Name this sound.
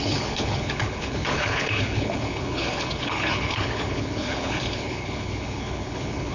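spoon and pot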